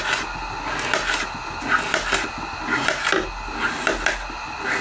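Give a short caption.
Knife slicing a cucumber on a plate.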